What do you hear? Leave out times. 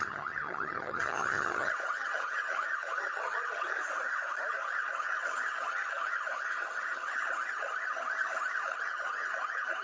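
Motorcycle anti-theft alarm sounding without a break, a fast warbling siren-like wail that can pass for a police siren.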